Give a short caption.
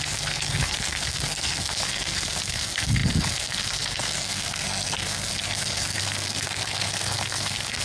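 Breaded fish deep-frying in hot oil in a cast-iron skillet: steady sizzling with many small crackles and pops.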